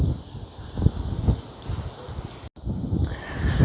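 Wind buffeting the microphone in irregular low rumbling gusts outdoors, with faint insect chirps behind it. The sound drops out completely for an instant a little under three seconds in.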